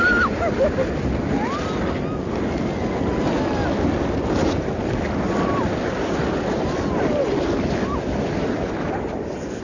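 Loud rushing wind noise on the microphone while riding fast down a snow slide, with a few short rising and falling voice cries over it.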